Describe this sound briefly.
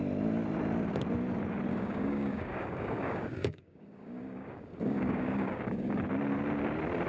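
KTM 250 XC-W two-stroke enduro motorcycle ridden hard.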